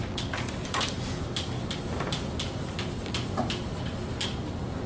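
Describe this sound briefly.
Chalk tapping and scratching on a blackboard as words are written: an irregular run of short strokes.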